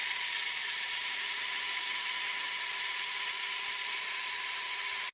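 Bullet-style personal blender running at a steady pitch, blending carrots and apples into a smoothie. It starts suddenly and cuts off suddenly near the end.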